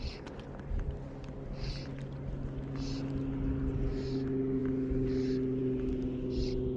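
A steady motor hum that grows louder about half a second in, typical of a motorboat engine running at a steady speed. Over it come soft swishes about once a second.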